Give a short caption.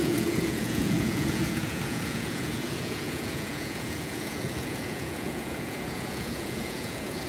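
Märklin H0 analog model train running on the layout.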